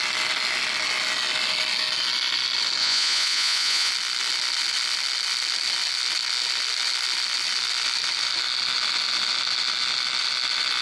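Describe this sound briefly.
Homemade gear-type oil pump running with a steady high whine, sucking engine oil out through a thin 5 mm copper probe down the dipstick tube.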